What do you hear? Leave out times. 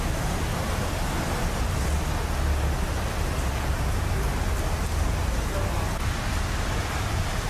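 Heavy rain pouring down steadily onto wet concrete.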